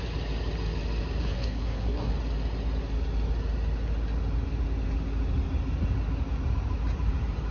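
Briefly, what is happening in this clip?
Steady low rumble of a 2010 BMW 750Li's twin-turbo V8 idling.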